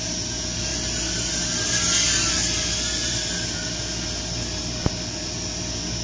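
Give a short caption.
Micro ducted quadcopter (Blade Inductrix FPV) flying, its propellers giving a high whine whose pitch wavers with the throttle over a steady hiss.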